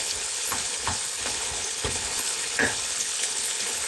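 Ground beef frying with a steady sizzle in a nonstick pan while a wooden spatula stirs and breaks it up, scraping and tapping on the pan, with one sharper knock about three seconds in.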